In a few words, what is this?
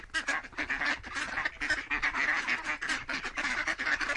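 waterfowl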